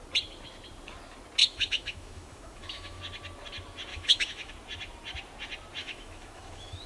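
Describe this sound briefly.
Yellow-billed blue magpies calling with harsh, sharp notes.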